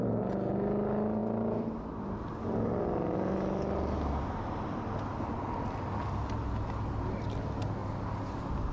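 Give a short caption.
Ride on a Rad Rover 6+ electric fat-tire bike along a street: steady wind and tyre noise.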